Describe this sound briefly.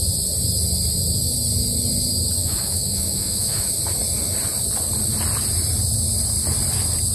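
Steady high-pitched insect chorus, with a constant buzz at two pitches and a low steady rumble underneath.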